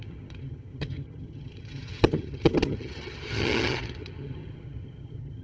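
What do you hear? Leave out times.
Fireworks display: clusters of sharp bangs from bursting shells, several times, with stretches of crackling from glittering star effects between them.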